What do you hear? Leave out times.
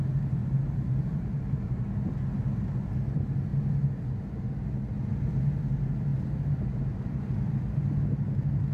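Volkswagen Kombi van's engine running steadily at road speed, heard from inside the cab as a steady low hum with tyre and road noise.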